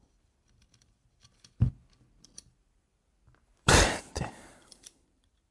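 Small clicks and taps from handling the Dye DSR paintball marker's trigger frame while its trigger is taken out, with a sharper click about one and a half seconds in. About three and a half seconds in comes a short rushing noise, the loudest sound, fading over about a second.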